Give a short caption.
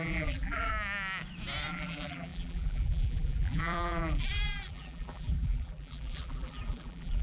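A flock of sheep bleating: a dozen or more wavering calls of differing pitch, some overlapping, coming in clusters over a steady low rumble.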